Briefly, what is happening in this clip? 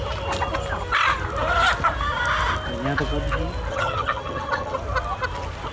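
A large flock of free-range chickens clucking.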